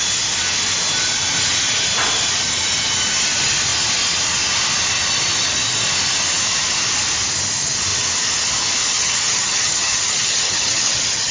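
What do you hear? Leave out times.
Steel wheels of double-stack intermodal well cars squealing and hissing against the rail as they roll through a curve: a loud, continuous high-pitched screech with several thin tones that waver slightly.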